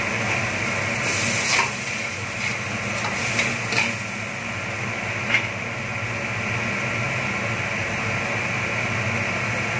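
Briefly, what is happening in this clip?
A steady low mechanical hum runs throughout.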